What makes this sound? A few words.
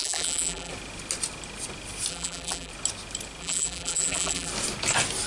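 scissors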